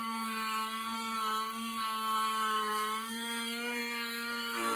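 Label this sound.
rotary tool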